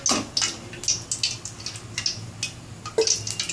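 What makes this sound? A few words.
frying oil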